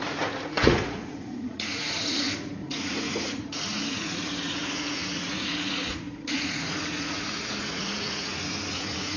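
Aerosol can of penetrating oil hissing through its straw in four sprays, two short then two long ones of a few seconds each. The oil is being worked in around the hub of a rust-seized brake rotor.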